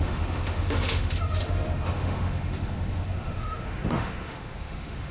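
Metal scrap clanking and rattling as a bucket of brass pieces is set into a wire shopping cart, over a steady low engine-like rumble; a sharper knock comes about three and a half seconds in.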